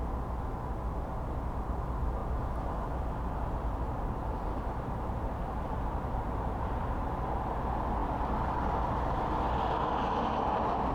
Goss - Grove, Boulder, CO, USA - Bedroom Window